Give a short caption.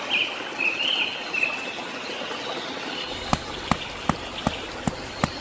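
Birds chirping over a running stream.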